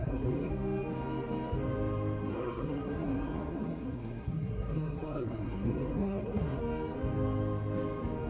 Place des Armes, Luxemburg - orchestra playing
walking away from Places des Armes, to escape The Sound of Silence...
(Olympus LS5, Primo EM172)